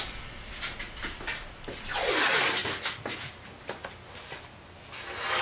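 Adhesive tape pulled off its roll in two rasping pulls, each about a second long, about three seconds apart, as it is laid along the edge of a TV backlight panel. Light handling clicks and taps come between the pulls.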